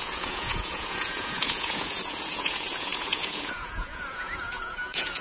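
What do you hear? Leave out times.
Fish pieces frying in oil in a kadhai.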